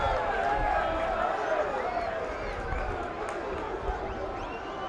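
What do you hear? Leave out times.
Voices of spectators and players at a football match: many people shouting and calling at once, overlapping.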